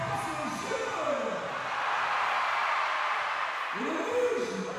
Just before the scout k8strax race begins, the race manager asks the scouts to shout as much as they can. And just after that, he said : I will ask the boys to shout as girls, and I will ask the girls to shout as boys ! That's why it's quite strange ! A scout race without shouting doesn't exists !
Mons, Belgium, 21 October 2017